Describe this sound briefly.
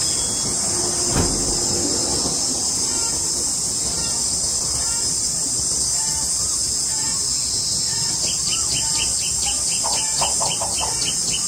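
A steady, high-pitched chorus of insects buzzing without a break.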